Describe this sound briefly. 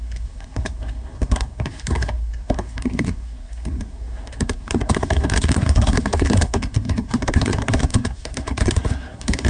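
Typing on a computer keyboard.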